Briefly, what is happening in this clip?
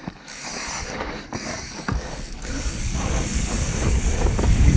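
Mechanical clicking and creaking, giving way to a low rumble that grows steadily louder.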